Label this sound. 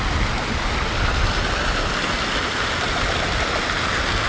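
fountain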